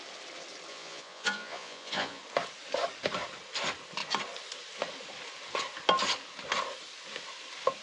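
A spoon stirring and scraping against a pot as flour is worked into butter and chopped vegetables to make a roux, with irregular clacks of the spoon on the pot from about one and a half seconds in. The mixture sizzles steadily underneath.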